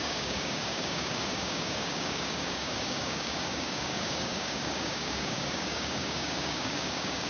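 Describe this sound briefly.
Waterfall's steady rush as it plunges into a rocky pool: an even, unbroken hiss of falling water.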